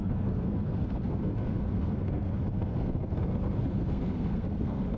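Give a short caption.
Emergency siren heard over steady motorcycle engine and wind noise.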